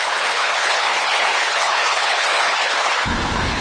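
Water running in a shallow gravel-bed stream, a steady hiss. A low rumble joins near the end.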